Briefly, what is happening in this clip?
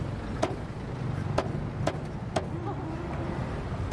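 Cleaver chopping on a wooden cutting board.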